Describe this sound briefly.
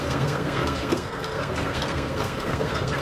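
Line-shaft-driven engine lathe running: a steady clatter of gearing with quick, irregular clicking throughout.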